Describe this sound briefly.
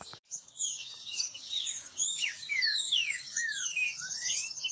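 Caged green-winged saltators (trinca-ferro) singing fast in a contest: rapid whistled phrases of quick up-and-down slurs, one on top of the other, almost without pause.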